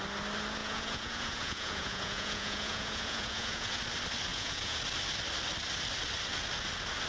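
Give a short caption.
Caterham R400's engine pulling hard through the gears, revs climbing and dropping back at each upshift.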